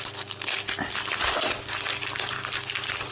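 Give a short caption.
Plastic crinkling and crackling in many short, irregular bursts as a rolled diamond painting canvas and its plastic packaging are handled, over a steady low hum.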